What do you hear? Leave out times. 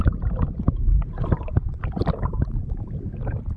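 Lake water sloshing and gurgling around a camera held under the surface, heard muffled through the submerged microphone: a low rumble full of irregular clicks and knocks, with a sharp splash as it goes in.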